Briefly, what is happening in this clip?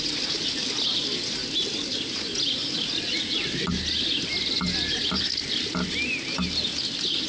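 Small birds chirping and singing in a busy, continuous chorus.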